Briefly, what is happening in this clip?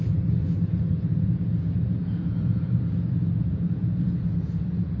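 Steady low rumble of room background noise, with faint soft ticks now and then.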